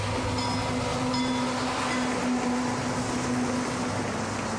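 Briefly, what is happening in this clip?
Alco diesel locomotives working under load, their engines running loudly.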